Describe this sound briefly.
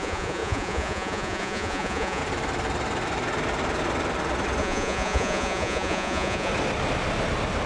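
Mercedes-Benz Unimog U 5023's diesel engine running as its large off-road tyres churn and splash through deep water, a loud, steady, noisy rush.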